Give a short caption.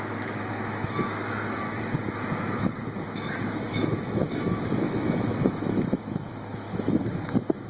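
Wind buffeting the phone's microphone, a low rumble that swells and fades in uneven gusts.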